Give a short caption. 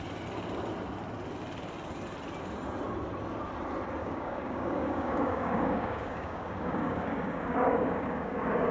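Minibike's small engine running.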